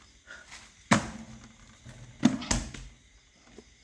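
A few sharp knocks and bumps from someone clambering into a cramped space: one about a second in, then two close together about two and a half seconds in.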